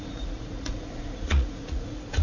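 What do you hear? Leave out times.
Glossy chromium trading cards being shuffled through by hand one at a time.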